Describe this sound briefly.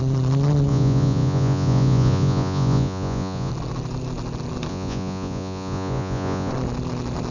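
Quadcopter's four Turnigy Aerodrive SK3 brushless motors and 8045 propellers humming in flight, heard through the onboard camera's microphone. The hum swells and eases with throttle.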